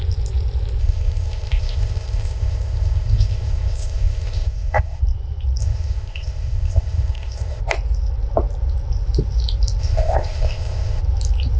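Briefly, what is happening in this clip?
Potatoes and meat sizzling in a wide steel pan over a wood fire, with a wooden spatula scraping and tapping against the pan.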